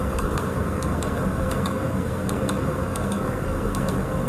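Light, sharp clicking on a computer, often in close pairs, a few clicks each second, over a low steady background hum.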